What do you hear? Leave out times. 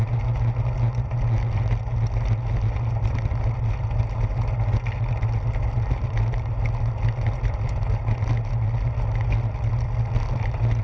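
Steady low rumble of wind and road vibration picked up by a handlebar-mounted GoPro as a bicycle rolls along.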